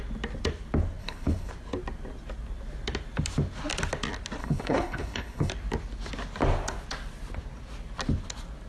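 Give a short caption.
Leather boots stepping on a hard floor and onto a plastic folding tablet stand under full body weight: irregular knocks, taps and clicks.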